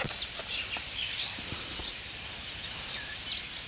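Small birds chirping with short calls scattered throughout, over a steady background hiss. A couple of sharp knocks come right at the start, and a brief high hiss about two seconds in.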